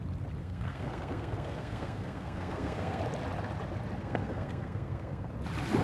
Saltdean, East Sussex, UK - Saltdean rockpool with tide coming in
Recording from a rockpool just as the tide was starting to come back in. Water was running down a channel between the rocks and with each wave bubbles of air escaped from under rocks and seaweed.